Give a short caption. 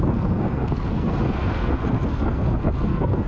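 Steady wind rush buffeting a GoPro's microphone on a moving electric scooter, with a low rumble of road noise under it.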